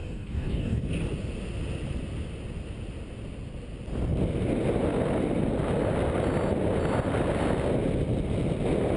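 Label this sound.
wind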